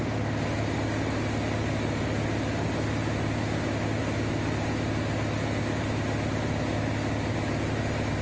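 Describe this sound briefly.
Van's RV-7A light aircraft's piston engine and propeller running at a constant, steady drone with an even hiss over it, as in level flight.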